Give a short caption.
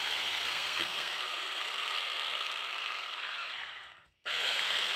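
Heavy hammer drill with a masonry bit boring into brick, its motor whine and hammering running continuously.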